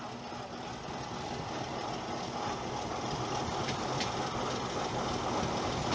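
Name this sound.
train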